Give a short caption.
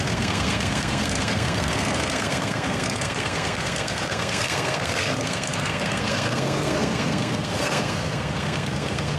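Steady drone of a propeller-driven aircraft's engine, mixed with low rumble.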